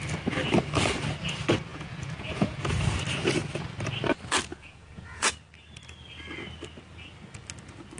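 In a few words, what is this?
packing tape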